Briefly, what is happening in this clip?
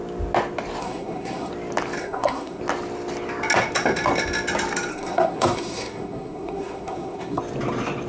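A metal spoon stirring semolina into simmering water and vegetables in a stainless steel pot, clinking and knocking against the pot's sides at irregular intervals, with a steady hum underneath.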